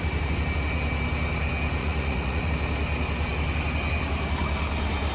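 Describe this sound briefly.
Douglas TBL280 towbarless pushback tractor's engine idling steadily, a fast, even low pulsing.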